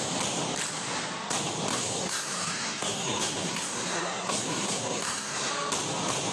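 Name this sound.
tinikling poles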